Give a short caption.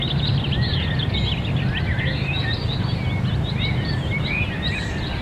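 Many small birds chirping and trilling continuously over a low steady hum.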